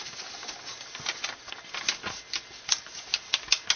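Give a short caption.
Thin gold foil origami paper crinkling and crackling as it is folded and creased by hand.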